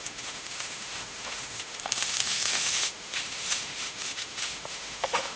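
Rustling and crinkling of a furled nylon mist net being handled and unrolled, with scattered small clicks and a louder rustle lasting about a second, midway through.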